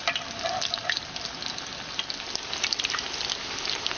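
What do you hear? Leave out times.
Breaded potato cakes shallow-frying in oil in a cast-iron skillet: a steady sizzle with frequent small pops and crackles.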